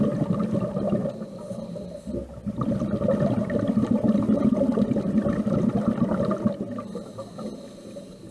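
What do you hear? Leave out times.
Scuba diver breathing through a regulator underwater.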